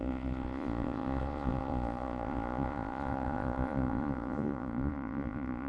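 Outboard motor with a water-jet drive running steadily at high speed, pushing a RIB loaded to about 600 kg along on the plane, with the rush of water and wind under it. The engine pitch holds even throughout.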